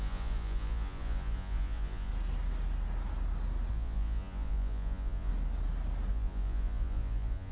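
Steady low rumble of a car driving along a highway, with road and engine noise at an even level.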